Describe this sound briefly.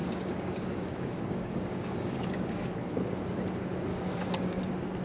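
Wind on the microphone and water lapping around a small boat on open water. A steady low hum runs underneath, and there are a few faint clicks.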